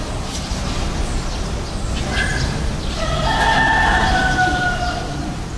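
A rooster crowing once: a single long call of about two seconds, starting about halfway through and trailing off at the end.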